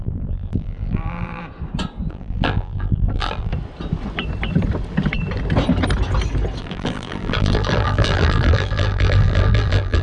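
A cow moos once, briefly, about half a second in. From about seven and a half seconds in, a dense, fast clatter of chains and metal with a low rumble: a horse-drawn forecart and wooden scoot with chains, pulled over rough, rutted pasture.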